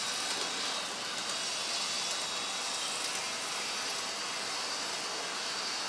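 Small electric motor and wheels of an HO-scale Hobbytrain Klv 12 model railcar running round its track: a steady high hiss with a faint whine.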